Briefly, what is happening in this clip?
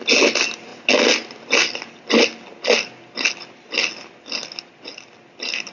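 Close-up crunching of a small crispy rolled snack.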